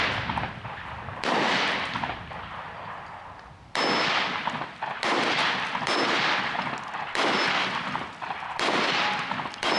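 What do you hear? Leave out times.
UTAS XTR-12 12-gauge semi-automatic shotgun firing eight shots, each a sharp report with a long decaying tail.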